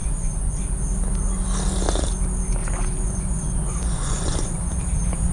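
Insects chirping in a steady, high-pitched pulsing drone over a low steady hum, with a few light handling knocks about one and a half to two and a half seconds in.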